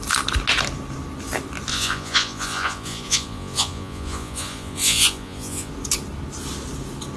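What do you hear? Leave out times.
Clear slime packed with small plastic beads squeezed from a plastic piping bag into a bowl.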